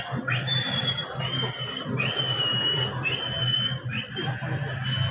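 Belgian Malinois whining during mating: a high, thin whine repeated in short drawn-out cries about every three-quarters of a second, over a steady low hum.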